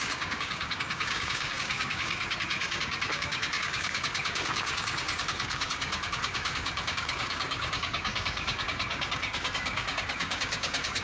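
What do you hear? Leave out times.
A 15-inch-gauge steam locomotive working a train.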